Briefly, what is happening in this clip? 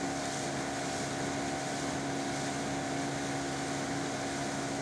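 A motorboat's engine runs steadily, a hum of several tones over a hiss of wind and water.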